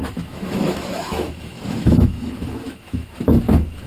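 Handling of a flak vest and its armour plates: fabric rustling as a plate panel is worked into place, then a few dull thumps about two seconds in and again near the end as the plates are pressed and knocked down.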